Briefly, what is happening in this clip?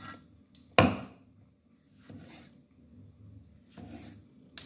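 A knife striking a thick wooden chopping block while cutting a vegetable: irregular knocks, most of them light, with three much harder chops spread through.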